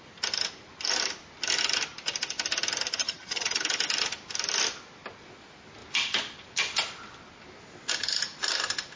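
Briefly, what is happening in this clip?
Rotary wafer selector switches of a Soviet Odyssey U-010 amplifier clicking through their detents as the metal knobs are turned. They make repeated short runs of sharp mechanical clicks, some in quick rattling trains, with brief pauses between turns.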